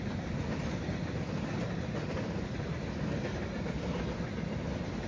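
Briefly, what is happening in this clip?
Empty covered hopper cars of a westbound BNSF unit grain train rolling steadily past close by, steel wheels running on the rails with a continuous low rumble.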